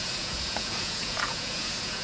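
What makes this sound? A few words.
background hiss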